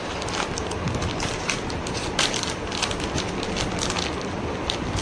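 Packaging wrap being pulled open by hand, crinkling and rustling, with many quick sharp crackles.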